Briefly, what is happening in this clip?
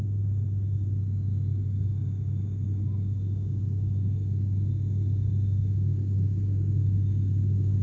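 Cabin noise of an ATR turboprop airliner: a loud, steady low propeller drone that grows gradually louder.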